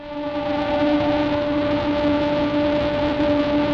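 A steady buzzing hum with hiss over it, swelling during the first second and then holding unchanged.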